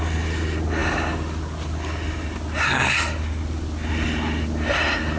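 A person breathing hard while trudging through loose sand, with soft breaths about once a second and a louder voiced exhale about halfway through, over a steady low rumble.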